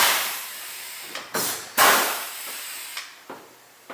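A pneumatic rivet gun setting two stainless steel pop rivets about two seconds apart. Each is a sharp snap as the mandrel breaks, followed by a hissing rush of air that fades over about a second. A few lighter clicks and knocks come in between.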